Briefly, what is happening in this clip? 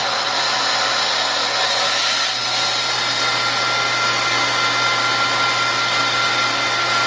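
Centrifugal pump running steadily, circulating water through a reservoir test rig with a steady machine whine.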